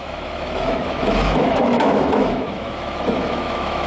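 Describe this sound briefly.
Front-loader garbage truck's diesel engine held at high revs with a steady hydraulic whine while its lift arms hold a dumping bin over the cab.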